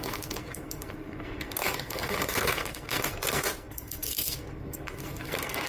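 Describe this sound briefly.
A plastic courier mailer bag being torn open and crinkled by hand, in repeated bursts of rustling and tearing with short pauses between.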